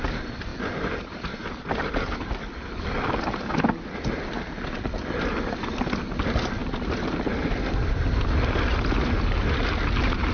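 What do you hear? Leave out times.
Mountain bike descending a rough trail: wind buffets the microphone over a steady rumble of tyres and rattling knocks from the bike over bumps.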